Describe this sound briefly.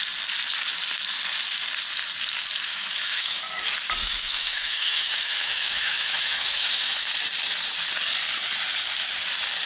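Steak searing in oil in a cast-iron skillet.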